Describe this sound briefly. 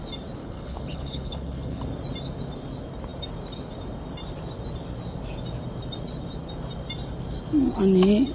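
Steady outdoor night ambience.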